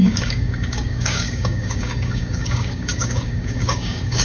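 Wire whisk stirring fudge base of butter, evaporated milk and not yet dissolved sugar in a saucepan, making light, scattered ticks and scrapes against the pan over a faint steady hum.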